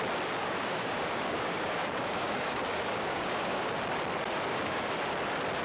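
Steady rushing wind and road noise from a car driving at highway speed, picked up by a camera mounted on the outside of the car. It is an even noise with no distinct engine note.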